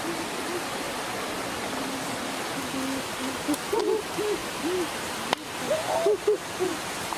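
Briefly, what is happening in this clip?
Small waterfall and stream rushing steadily, with short rising-and-falling hooting calls scattered through.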